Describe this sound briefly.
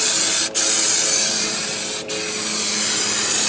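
Aerosol can of high-strength spray adhesive hissing in long, steady sprays, broken by three brief pauses.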